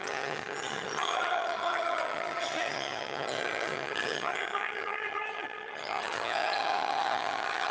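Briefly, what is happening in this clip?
Live basketball game sound in a gym: the ball being dribbled on the hardwood floor, sneakers squeaking, and players calling out, all echoing in the hall.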